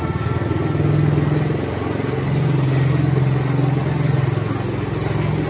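Motorcycle engine running, a steady low hum that rises and falls slightly in pitch.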